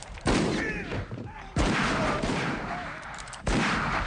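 Three loud gunshots in a Western-film saloon gunfight, about one to two seconds apart, each ringing off into a long echoing tail.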